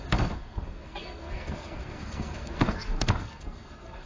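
Judoka thrown onto foam judo mats, the body and the breakfall arm slap landing in sharp smacks: one about a third of a second in, then two more close together near the end.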